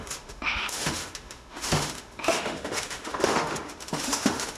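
A loaded engine hoist being pushed across corrugated sheet-metal roofing: irregular metallic scraping and clanking as its wheels and the hanging load grind over the metal.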